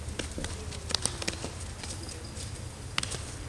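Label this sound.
baseball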